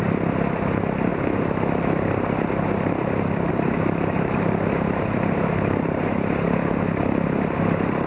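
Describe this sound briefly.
Ilyushin Il-14's 14-cylinder Shvetsov ASh-82 radial engine idling steadily during warm-up, its propeller turning.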